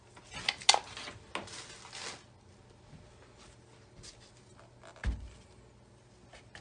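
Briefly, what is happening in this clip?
A Singer Featherweight 221 sewing machine being handled.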